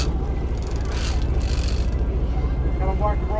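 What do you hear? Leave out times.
Wind on the microphone over a steady low rumble on a fishing boat.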